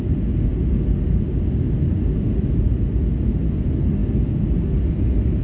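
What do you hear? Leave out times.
Steady low rumble of cabin noise inside an Airbus A320neo in flight: airflow over the fuselage mixed with the drone of its Pratt & Whitney PW1100G geared turbofan engines.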